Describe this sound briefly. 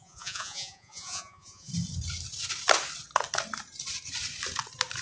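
Dry compacted sand-cement chunks crumbled between the fingers, crunching and crackling in quick sharp bursts, with grit and powder pouring and hissing into the bowl.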